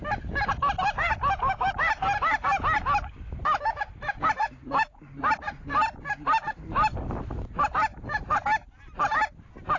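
Goose calls blown in a rapid run of short honks and clucks, several a second with brief pauses, calling to a flock of geese on approach.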